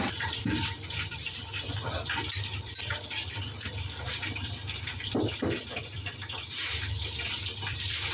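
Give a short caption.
Hot cooking water and herb rice poured from a pot into a metal colander in a stainless sink.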